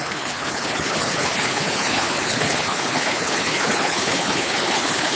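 Small waterfall cascading over rocks: a steady rush of splashing water, growing a little louder about a second in.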